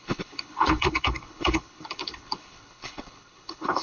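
A few faint clicks at a computer: a small cluster about a second in, one more shortly after, and a single click near the end, as a page is worked through on screen.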